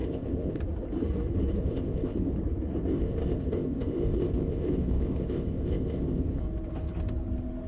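Enoshima Electric Railway 300-series electric train running along the track, heard from inside the car: a steady rumble with scattered clicks from the rails. A steady tone joins about seven seconds in.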